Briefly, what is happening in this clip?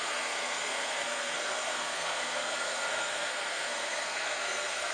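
Handheld craft heat tool blowing hot air steadily: an even rush of air with a thin, steady whine from its fan.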